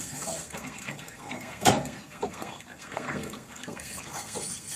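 Water lapping and splashing against a boat hull, with one sharp knock about two seconds in.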